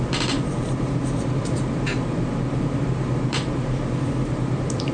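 Room tone: a steady low hum, with a few faint short hisses about a second and a half apart.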